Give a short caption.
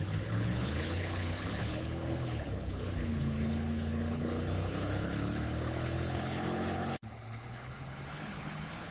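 Off-road 4x4 engines revving hard through a deep mud pit, the pitch rising and falling with the throttle over a wash of churning tyre and mud noise.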